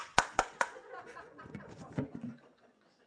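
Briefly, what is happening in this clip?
Hand clapping: about five sharp claps in quick succession, an impatient clap of frustration, as if to hurry someone along.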